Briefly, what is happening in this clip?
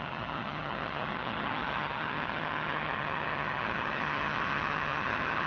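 Boeing 737-800 jet engines (CFM56-7B) running at taxi power, a steady jet rush and whine.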